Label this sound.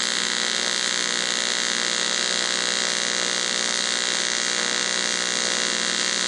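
TIG welding arc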